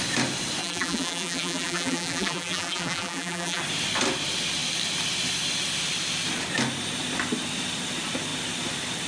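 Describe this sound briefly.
Four-head linear cap lining machine running.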